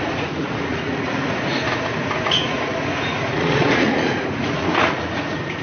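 Steady hum of an industrial sewing machine's motor running idle, with light handling clicks and one sharp clack about five seconds in.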